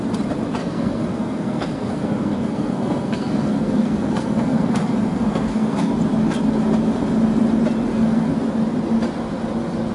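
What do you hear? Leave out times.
ČD Cargo class 742 diesel locomotive's engine running as it moves a rake of open freight wagons slowly, with scattered clicks from the wheels over the rail joints.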